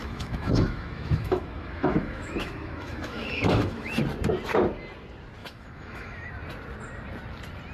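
Rear barn doors of a Vauxhall Combo van being unlatched and swung open: a run of clicks and clunks from the handle, latch and doors over the first five seconds, the loudest clunks near the middle.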